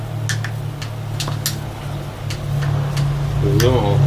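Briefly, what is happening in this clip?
Scattered clicks and light metallic knocks from hand work on a bicycle's handlebar shift lever and shift cable.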